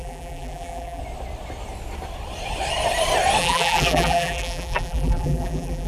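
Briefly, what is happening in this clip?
Whine of a Thunder Tiger eMTA Kaiser RC monster truck's 2000kv brushless motor on 6S LiPo as the truck runs across grass.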